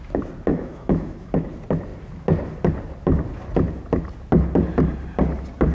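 Chalk writing on a blackboard, a sharp tap as each stroke lands, about two or three a second and fifteen or so in all.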